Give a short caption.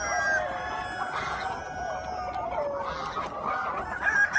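A flock of chickens clucking, with a rooster crowing.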